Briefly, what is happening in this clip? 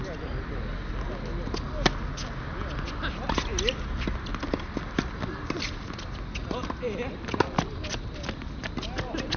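Tennis rally on a hard court: repeated sharp racket strikes and ball bounces, with a few players' voices calling out between shots over a steady low rumble.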